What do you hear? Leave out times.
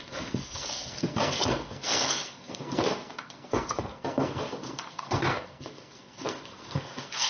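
Shipping packaging being handled and torn open.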